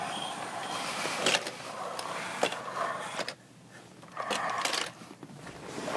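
Handling noise from a plastic toy car-hauler truck loaded with die-cast cars: rubbing and scraping with a few light clicks, in two stretches with a short lull in between.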